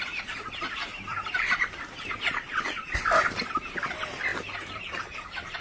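A flock of 33-day-old broiler chickens clucking and peeping all at once: a steady jumble of many short, overlapping calls.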